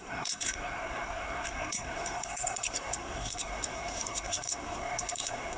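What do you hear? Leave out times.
Shell of a balut (boiled fertilised duck egg) being cracked and picked off with the fingertips.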